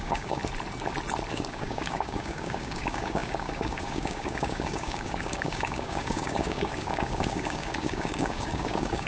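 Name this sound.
boiling liquid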